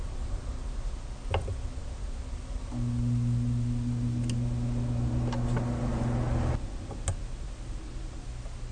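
A few light clicks, and a low steady electrical hum that switches on about two and a half seconds in and cuts off sharply about four seconds later.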